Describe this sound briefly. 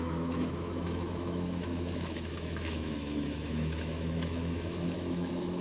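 Makita XML11 36-volt (18V X2) cordless lawn mower running.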